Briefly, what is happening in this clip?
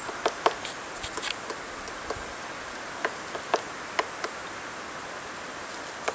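Male hairy woodpecker excavating a tree trunk: irregular sharp pecks of its bill on wood, single taps and quick pairs or clusters with pauses between.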